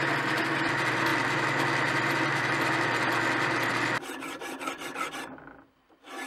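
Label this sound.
metal lathe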